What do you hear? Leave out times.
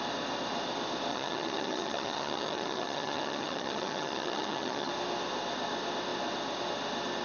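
Milling machine running steadily, a T-slot cutter machining slots in a cast-iron drill press table.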